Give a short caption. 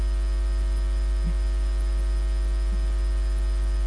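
Steady electrical mains hum: a low buzz with a ladder of evenly spaced overtones, unchanging throughout.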